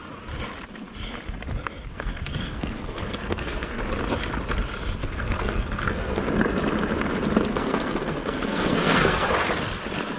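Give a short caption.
Mountain bike riding over a rough trail: tyre noise on dirt and stones with many small rattles and knocks from the bike, and wind on the helmet-camera microphone.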